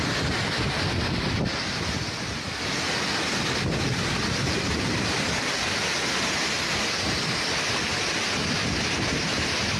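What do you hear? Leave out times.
Waterfall in heavy flow after rain: a loud, steady rush of falling water.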